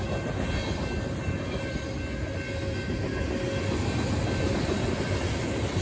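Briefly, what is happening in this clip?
Mixed freight train of tank cars, covered hoppers and flatcars rolling steadily past, a continuous rumble with the wheels clicking over the rail joints.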